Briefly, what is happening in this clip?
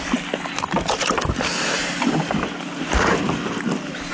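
A freshly landed silver croaker flapping on the plastic deck of a sit-on-top kayak.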